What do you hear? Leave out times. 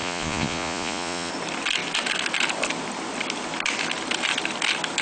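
Pyraminx puzzle turned rapidly in the hands during a speedsolve: quick runs of plastic clicking and clacking from its turning pieces, in bursts separated by short pauses.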